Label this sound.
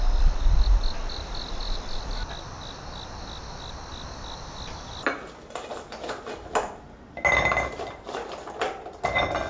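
chestnuts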